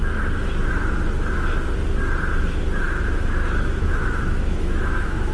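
A bird calling over and over, a string of short harsh calls about two a second that stops shortly before the end, over a steady low hum.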